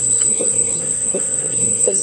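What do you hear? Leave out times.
Insects droning on one steady high note, with a run of short, thin, falling cheeps from nestling birds in the nest.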